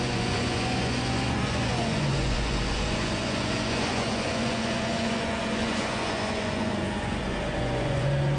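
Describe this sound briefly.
Scania N230UD double-decker bus's nine-litre five-cylinder diesel engine heard from inside the passenger saloon, pulling away and accelerating, its pitch rising and dropping back several times as it goes up through the gears, over a steady hum.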